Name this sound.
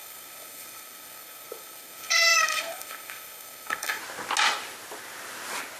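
cat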